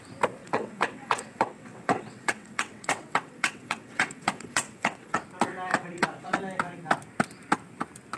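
Roti dough being slapped back and forth between the palms to flatten it by hand: a steady run of sharp pats, about three a second, that stops near the end.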